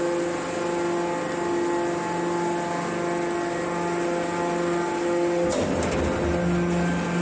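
Hydraulic metal baler's power unit running with a steady multi-tone hum. About five and a half seconds in comes one sharp metal clank, followed by a brief clatter and a low rumble.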